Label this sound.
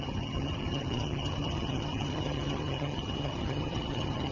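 diesel locomotive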